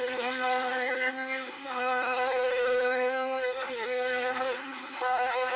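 Plunge router running with a steady high whine, its half-inch straight bit cutting a mortise in a wooden rail. The pitch and loudness dip briefly twice, about two and five seconds in.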